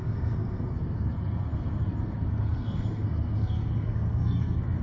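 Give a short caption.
Open-air river ambience.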